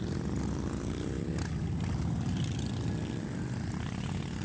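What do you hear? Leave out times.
A stream of motorcycles, many of them cruisers, rumbling past one after another as they slow and accelerate through a roundabout, engine pitch rising and falling.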